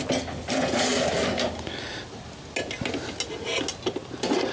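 Metal clinks, scrapes and sharp clicks as an Auspit rotisserie's spit rod and motor are fitted into place on a stainless steel fire-pit stand.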